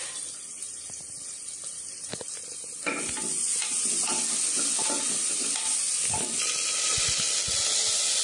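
Sliced onions sizzling in hot oil in a pressure cooker as they are browned, the sizzle growing louder about three seconds in, with a few short clicks.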